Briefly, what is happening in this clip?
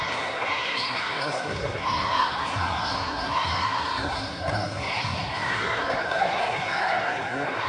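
Basketball sneakers squeaking repeatedly on a hardwood gym floor and the ball bouncing during play, with voices echoing in the hall.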